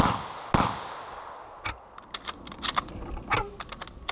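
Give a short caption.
Shotgun firing six shots.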